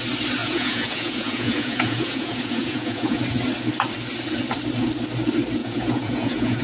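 Water poured into a hot skillet of seared steak strips, sizzling and bubbling steadily as it is stirred with a wooden spoon, with a few light clicks.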